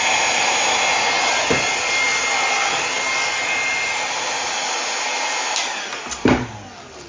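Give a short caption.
Handheld hair dryer blowing wet acrylic paint across a canvas.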